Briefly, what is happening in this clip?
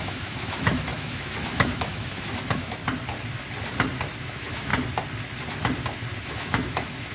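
Ecosystem Quick 76 thermal film laminator running steadily.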